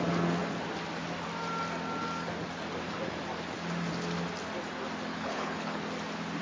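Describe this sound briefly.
Boat engine noise with wind and choppy water.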